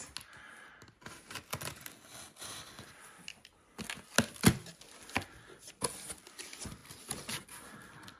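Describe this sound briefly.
A utility knife scraping along packing tape on cardboard, with scattered scrapes and taps as the box is opened.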